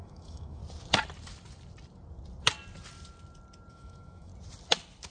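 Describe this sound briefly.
Cold Steel BMFDS shovel blade chopping into a sapling: four sharp chops at uneven intervals, the last one fainter.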